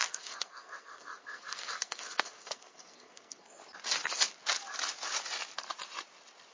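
Coconut-husk fire burning around roasting breadfruit, crackling and popping irregularly, with a louder spell of crackling about four seconds in.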